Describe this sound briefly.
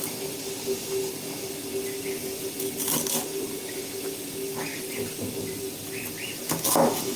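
Large kitchen knife shredding white cabbage into thin strips on a wooden cutting board.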